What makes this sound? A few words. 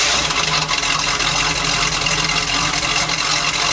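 car engine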